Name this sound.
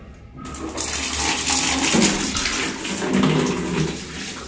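running water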